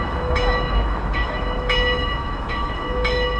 Krakowskie Przedmieście, Warsaw, Poland - Evening traffic an church bells ringing
Sound Devices MixPre6, AT BP 4025 stereo mic and a pair od DPA 4060.